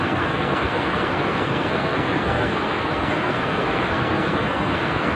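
Steady rushing outdoor noise, even throughout, with no distinct events.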